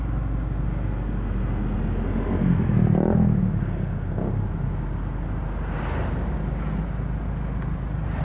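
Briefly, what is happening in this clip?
Street traffic heard from a moving vehicle: a steady engine and road rumble among motorbikes and cars.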